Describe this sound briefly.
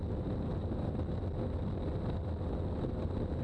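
Mercury outboard engine running flat out as the powerboat holds high speed across the water, a steady unchanging engine note, with wind rushing over the microphone.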